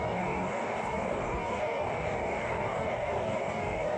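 Cabin noise of an Alstom Metropolis C751A metro train running through a tunnel: a steady, even rumble of wheels on rail and rushing air, with no change in pace.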